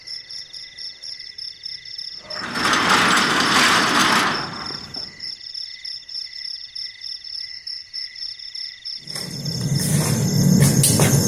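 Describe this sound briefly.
Car engine idling, heard from inside the cabin as a steady low rumble.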